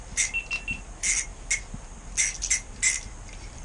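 Small ice-fishing reel being worked while a hooked trout is played, giving about eight quick, raspy clicking bursts at uneven intervals, with a brief thin squeak about half a second in.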